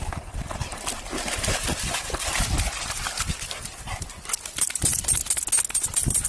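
A wet dog splashing out of shallow water onto gravel, then shaking its coat from about four seconds in: a rapid, hissing spray of water flung from its fur.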